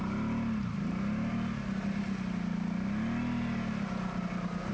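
Kawasaki Brute Force 750 ATV's V-twin engine revving up and down as it churns through deep muddy water, its pitch rising and falling several times.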